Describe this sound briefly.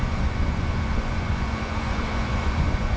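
1988 Carrier Round One heat pump outdoor unit running in cooling mode, its Carlyle reciprocating compressor and condenser fan humming steadily.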